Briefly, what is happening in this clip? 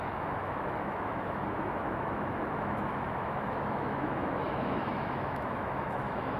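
Boeing 737-800's CFM56-7B turbofan engines running at taxi idle as the airliner taxis past, a steady, even noise with no change in power.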